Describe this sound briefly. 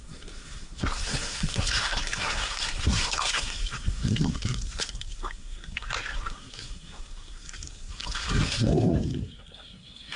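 Water sloshing and trickling in irregular splashes, with dull low thumps now and then.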